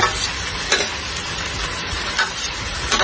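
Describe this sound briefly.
Beef, bell pepper and lá lốt leaves stir-frying in a nonstick pan: a steady sizzle.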